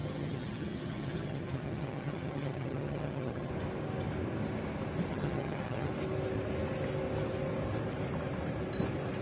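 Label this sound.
bus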